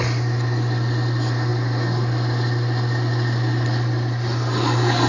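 Scotsman CM3 ice machine running in its clean cycle with a steady low hum, with a little handling rub near the machine.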